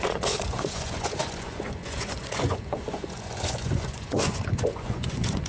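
Hands rummaging through a plastic tackle box: lures and hooks clicking and rattling against the plastic trays and lid, with a sharper knock about four and a half seconds in.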